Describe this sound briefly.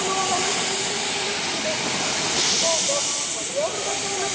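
C56 steam locomotive starting away slowly.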